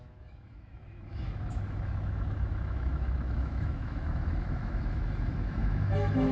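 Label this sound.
truck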